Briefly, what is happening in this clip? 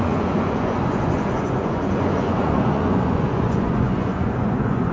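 A car driving, heard from inside the cabin: a steady mix of road and engine noise.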